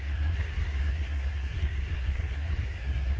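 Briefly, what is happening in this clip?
Wind buffeting the microphone, giving a gusty low rumble.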